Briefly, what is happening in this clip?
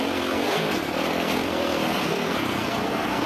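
Dirt bike engine running under load on a trail, heard up close from the bike itself.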